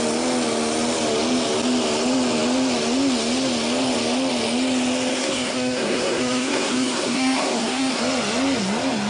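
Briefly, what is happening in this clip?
Pickup truck engine at full throttle pulling a weight sled.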